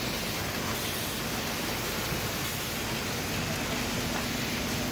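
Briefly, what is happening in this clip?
Wieland industrial vacuum cleaner running, its metal wand sucking up oily residue from machinery: a steady rushing noise with a low, even hum underneath.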